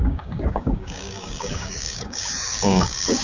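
A few knocks and clicks from fishing rod and reel gear being handled, then a steady high hiss from about a second in.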